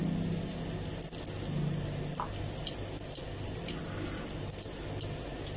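Onion-coated chicken pakoras deep-frying in hot oil in a kadai: light, scattered crackles and pops from the oil.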